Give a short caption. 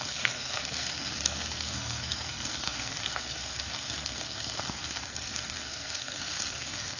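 Chopped onions with green chillies and whole spices sizzling in hot oil in an iron karahi.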